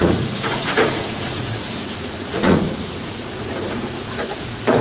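Steak, shrimp and fried rice sizzling steadily on a hot flat-top griddle, with a few short sharp taps and ticks scattered through.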